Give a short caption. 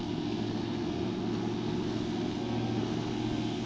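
A classic wooden speedboat's inboard engine running steadily at low revs.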